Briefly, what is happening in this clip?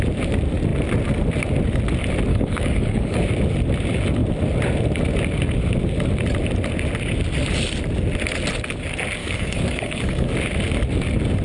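Mountain bike riding fast over a gravel and dirt track: steady wind buffeting the microphone over the rumble of knobby tyres on loose stones, with frequent rattles and knocks from the bike over bumps.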